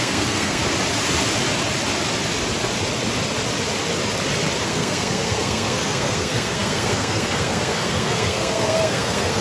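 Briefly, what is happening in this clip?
Steady rushing of flowing stream water, an even noise that holds level throughout.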